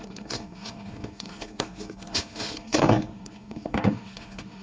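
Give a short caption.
Pocket knife slitting packing tape on a cardboard mailer.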